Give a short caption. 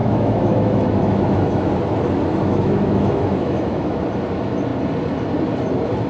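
Cabin noise inside an MCI J4500 coach with its Detroit Diesel DD13 engine and Allison automatic, slowing off a highway ramp.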